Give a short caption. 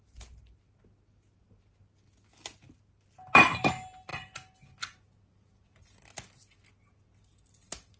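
Knife cutting spring onions. First come scattered snips and clicks as the flower heads and stem ends are cut off.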